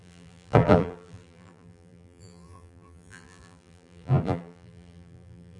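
Two brief dull knocks with a short scraping tail: a metal tin can being set and pressed down in a glass mixing bowl of semolina, about half a second in and again about four seconds in.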